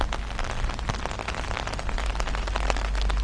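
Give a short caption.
Rain falling in a crackling patter.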